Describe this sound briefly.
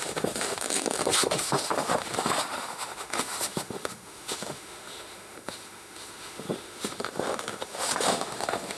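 Hands handling felt and paper craft materials close to the microphone.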